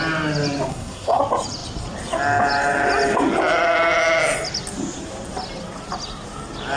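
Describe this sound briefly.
Livestock bleating.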